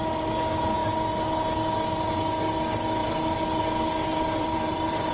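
Steady machine hum with a constant whine, over a low background rumble.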